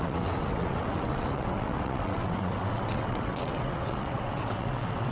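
Steady outdoor background rumble, with a thin, steady high-pitched whine above it and a few faint clicks.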